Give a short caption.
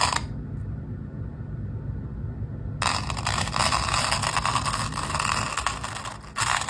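Links of a solid 14k gold anchor chain rattling and clinking as gloved hands handle it on a steel scale platter.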